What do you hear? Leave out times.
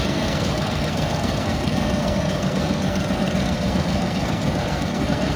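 Pakistan Railways HBU-20 diesel-electric locomotive's engine idling steadily with a faint steady whine while it turns on a turntable.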